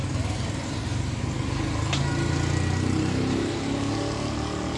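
A motor engine running steadily, swelling louder through the middle and easing off near the end, with a single sharp click about two seconds in.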